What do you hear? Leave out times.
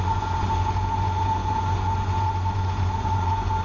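Cessna 150J's Continental O-200 four-cylinder engine and propeller running steadily at climb power, heard inside the cabin as a deep drone with a steady high whine over it.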